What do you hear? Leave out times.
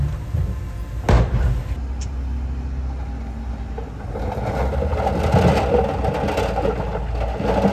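Diesel engine of heavy earthmoving machinery running steadily.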